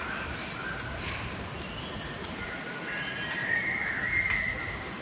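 Steady high-pitched insect drone with scattered faint bird chirps and short calls, a brighter call about four seconds in and a faint click just after it.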